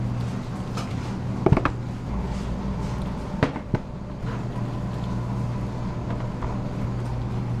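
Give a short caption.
Steady low hum of kitchen machinery, with occasional light clicks and taps of a metal spoon against a jar, steel containers and a sheet tray as whole-grain mustard and a dark sauce are spooned onto raw beef ribs.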